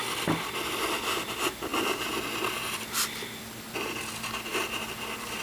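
Pencil scratching on paper in short drawing strokes, with a couple of faint clicks.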